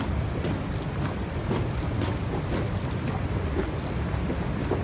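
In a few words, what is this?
footsteps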